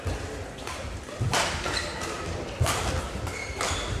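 Badminton rackets striking the shuttlecock in a rally: three sharp smacks about a second apart, with short shoe squeaks on the court floor between them.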